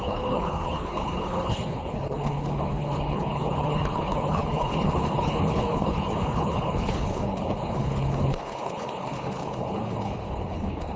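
Interior sound of a 2016 Ford Focus RS's turbocharged 2.3-litre four-cylinder pulling hard at full throttle with wind and road noise. About eight seconds in, the throttle is lifted: the loudness drops suddenly and the engine note falls away as the car slows.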